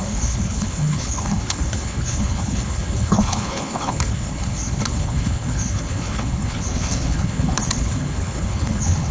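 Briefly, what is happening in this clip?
Insects droning steadily at a high pitch.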